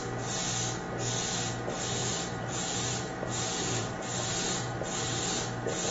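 Pizza being chewed close to the microphone, a little under two chews a second, each chew a soft hissy mouth sound.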